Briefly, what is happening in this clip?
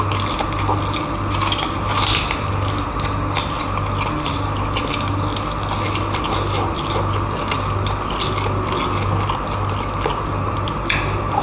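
Close-up wet chewing and lip-smacking of tender braised pork hock, with frequent small mouth clicks, over a steady low hum.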